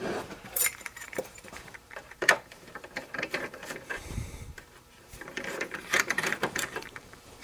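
Screwdriver backing out the corner screws of a power supply's perforated metal bottom cover: scattered small metallic clicks and clinks, with a dull thump about four seconds in.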